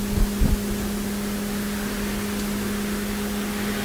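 A steady low electrical hum, with two brief dull thumps a little under half a second in.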